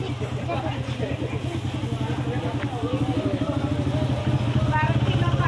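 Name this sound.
engine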